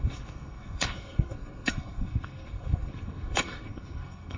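Baseballs popping sharply into leather gloves during bullpen throwing: a crack about a second in as the pitch hits the catcher's mitt, then more glove pops. The loudest comes about three-quarters of the way through.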